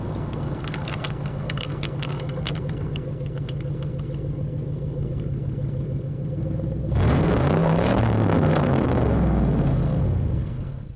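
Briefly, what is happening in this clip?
1998 Ford F-150's 4.6-litre V8 exhaust running steadily at low revs.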